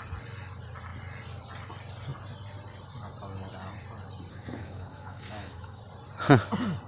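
Insects trilling in a steady, high-pitched drone, with a few short high chirps over it. Near the end comes one louder, sudden sound that falls in pitch.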